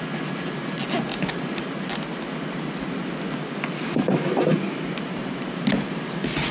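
Scattered light clicks and taps of hands handling wires and small plastic parts inside an RC crawler chassis, with a cluster of louder clicks about halfway through and a few dull thumps near the end.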